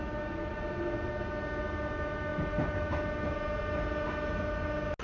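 Passenger train running: a steady low rumble with a held, droning tone over it, cut off abruptly near the end.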